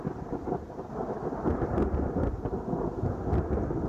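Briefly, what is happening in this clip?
A close thunderclap.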